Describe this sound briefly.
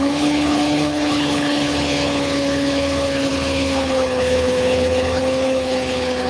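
Sport motorcycle doing a burnout.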